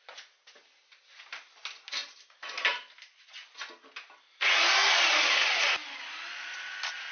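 Short scraping and rubbing sounds of handwork on the aluminium rim. Then, about two-thirds of the way in, an electric drill with an abrasive disc starts with a loud whine. After a second or so it settles into a steadier, quieter running noise as the disc works against the aluminium wheel lip.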